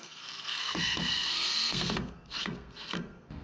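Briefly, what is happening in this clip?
A steel spring snap clip and the wire of a cattle panel worked by hand.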